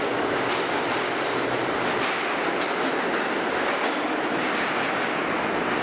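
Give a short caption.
R160A subway train pulling out of the station.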